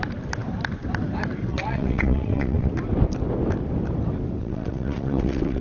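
Open-air football pitch sound: a steady low rumble of wind on the microphone, distant shouting from players, and a run of short, sharp clicks or taps.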